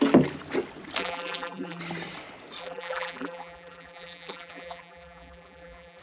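Water splashing in irregular bursts as a hooked redfish thrashes at the surface in shallow water, settling to a quieter hiss about four and a half seconds in.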